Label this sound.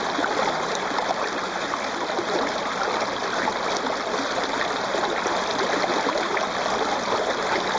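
stream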